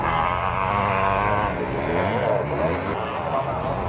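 Engines of several classic motocross bikes running on the track together, their pitches overlapping and rising and falling as the riders work the throttle.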